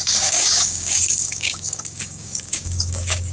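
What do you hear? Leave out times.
Scattered light clicks and crunches as lumps of charcoal are set onto a small kindled fire in a metal box grill.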